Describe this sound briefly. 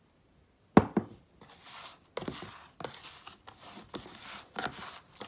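Fingers raking and squeezing damp, sandy sieved mud in a plastic tub: irregular gritty crunching and scraping.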